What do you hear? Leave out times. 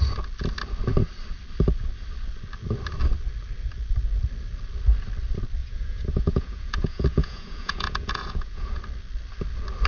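Steady low rumble of wind buffeting the microphone, with irregular knocks and scrapes scattered through it.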